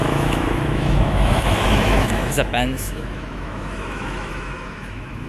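A motor vehicle passing close by on the road: a steady engine hum, then a swell of engine and tyre noise about one and a half seconds in that fades away.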